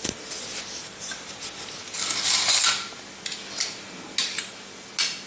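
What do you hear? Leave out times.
A metal teaspoon clicking and scraping against small glass bowls while baking powder is scooped and measured out.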